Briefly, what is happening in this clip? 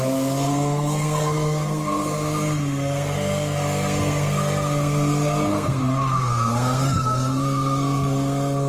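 Nissan R31 Skyline's RB30E straight-six held at high revs as the car spins donuts, rear tyres spinning and squealing on the asphalt. The revs dip briefly a few times and come straight back up.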